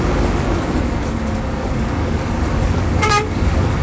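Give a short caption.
Hino AK8 bus's diesel engine running under way, heard from inside the cabin: a steady heavy rumble with an engine note that climbs slowly, as when the bus picks up speed.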